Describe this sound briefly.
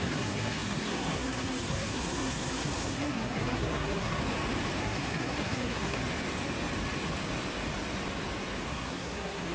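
SNCF Intercités passenger coaches rolling slowly into a covered station platform, with a steady loud rumble and wheel clatter and a high squeal at times as the train brakes. The sound carries under the concrete platform roof.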